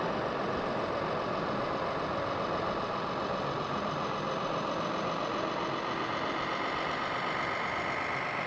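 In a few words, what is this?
RC truck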